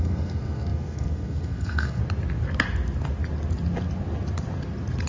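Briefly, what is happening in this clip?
A person biting into a chunk of chalk and chewing it, with crisp crunches and small crackles.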